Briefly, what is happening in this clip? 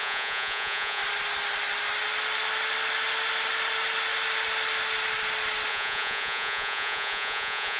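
Magnetic-base drill running steadily as its bit cuts into the broken cylinder head stud remnant in the engine casting, a continuous high motor whine.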